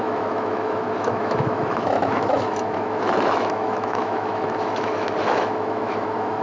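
Steady hum of a safari game-drive vehicle's engine idling, with a cluster of sharp cracks and rustles about one and a half seconds in and another brief rustle later.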